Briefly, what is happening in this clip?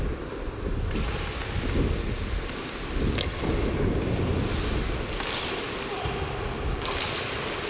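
Ice hockey skating heard from a camera worn by the skater: a steady rush and rumble of moving air on the microphone with skate blades on the ice, broken by a few sharp knocks of stick or puck.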